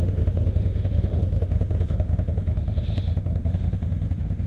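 Off-road vehicle engine idling steadily: a low, even rumble.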